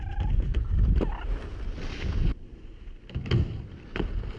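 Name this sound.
wind noise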